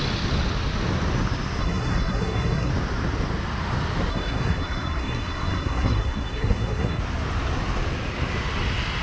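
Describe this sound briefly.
Car driving in city traffic, with a steady low rumble of road and wind noise.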